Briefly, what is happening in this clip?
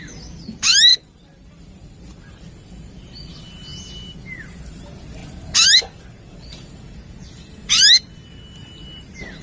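Olive-backed sunbird singing.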